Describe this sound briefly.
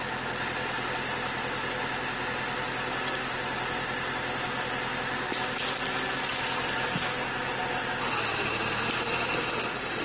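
Valtra forestry tractor's engine running steadily while driving the hydraulics of a crane-mounted Farmi 35 energy grapple.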